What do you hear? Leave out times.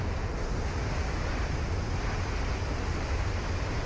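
Steady, low rush of wind buffeting an action camera mounted on the outside of a single-engine light aircraft in flight.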